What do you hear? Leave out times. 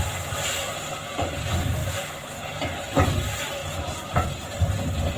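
Spoon stirring a stew of carrots and peas in a steel saucepan on a gas burner, over a steady sizzle.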